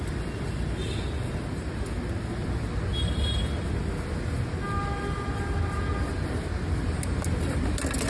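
Steady low rumble of street traffic. A short horn-like tone sounds about five seconds in, and a few sharp clicks come near the end.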